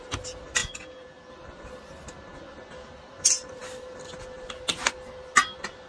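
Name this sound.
metal tubing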